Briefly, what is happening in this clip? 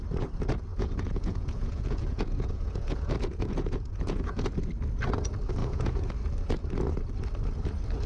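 Mountain bike descending loose rocky trail: a continuous rattle and clatter of tyres and frame over stones, with many sharp knocks, under a heavy low rumble of wind on the bike-mounted camera's microphone.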